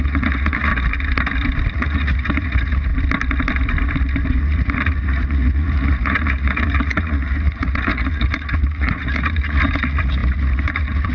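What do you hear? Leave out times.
Liteville 301 full-suspension mountain bike descending a rocky singletrack: a steady rumble of the tyres over loose stones, with a constant clatter of small knocks and rattles from the bike.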